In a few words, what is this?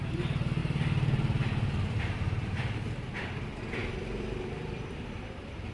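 traffic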